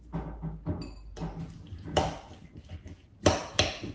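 Metal spoon stirring chopped salsa in a ceramic bowl: soft wet scraping, then several sharp clinks of the spoon against the bowl, loudest in the second half.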